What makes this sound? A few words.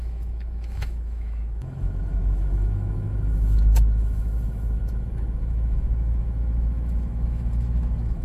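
car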